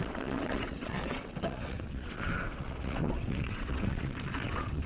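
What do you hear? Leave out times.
Giant Reign Advance enduro mountain bike descending a race stage at speed, heard from a chin-mounted camera: a steady rush of wind and tyre noise on dirt, with frequent knocks and rattles as the bike hits bumps and rocks.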